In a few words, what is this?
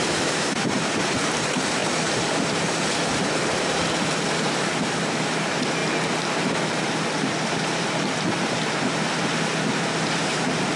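wind and rain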